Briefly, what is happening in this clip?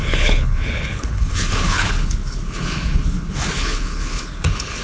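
Hoof nippers cutting the hoof wall of a horse's front hoof during a trim, giving a few sharp snaps.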